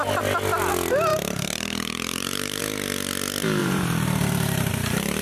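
Pit bike engine running under throttle as the bike rides across the grass, its revs dipping and rising, with a clear jump up in revs a little past the middle.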